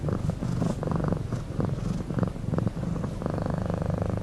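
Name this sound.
cat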